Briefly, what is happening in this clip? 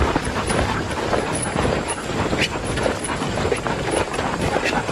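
Footsteps of a person walking with leashed hog dogs on a dirt trail: irregular scuffing steps and paws, with rustling and clinking of gear.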